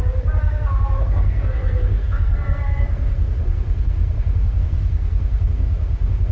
Scarborough District, UK - Motorcycle Road Racing 2016 ... Gold Cup ...
Sighting laps ... Mere Hairpin ... Oliver's Mount ... Scarborough ... open lavalier mics clipped to baseball cap ...